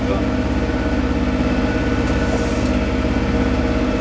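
Steady, even drone of the 2008 Bavaria 30 Cruiser's inboard diesel engine running while the boat motors, heard from inside the cabin.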